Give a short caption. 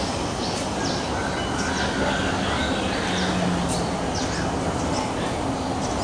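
Birds calling: many short, high chirps throughout.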